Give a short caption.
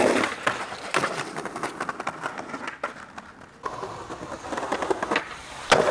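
Skateboard wheels rolling on stone paving, with sharp clacks of the board.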